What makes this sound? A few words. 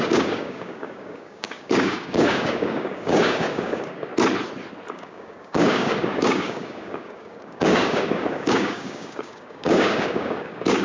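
fireworks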